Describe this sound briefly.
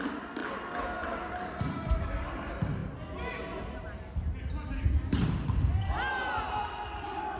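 Volleyball game sounds in an echoing gymnasium: players and spectators shouting and calling, with the thumps of the ball being struck and hitting the floor.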